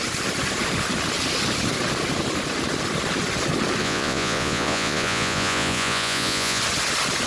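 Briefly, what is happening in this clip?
Rough ocean surf breaking on the beach: a steady wash of waves with several louder breaks, and wind buffeting the microphone.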